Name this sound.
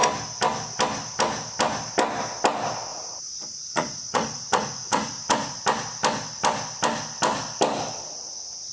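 hammer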